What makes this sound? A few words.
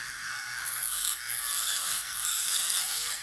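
electric shaver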